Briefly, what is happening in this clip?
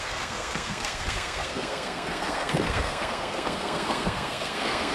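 Rushing, splashing river water around a kayak running through a riffle, with wind rumbling on the microphone.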